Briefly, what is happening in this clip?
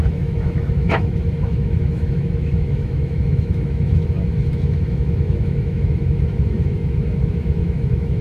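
Cabin noise of a four-engine Airbus A340 taxiing.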